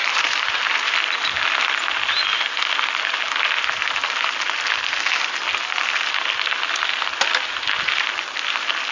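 Mountain bike rolling along a dirt trail: a steady crackle of tyres on the loose surface, full of small clicks and rattles.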